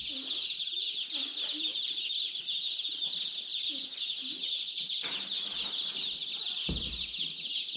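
A flock of week-old chicks peeping without pause, many short falling cheeps overlapping. There is a dull thump about six and a half seconds in.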